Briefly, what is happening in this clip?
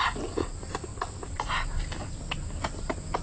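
A person eating boiled duck eggs close to the microphone: quick wet mouth smacks and clicks of chewing throughout.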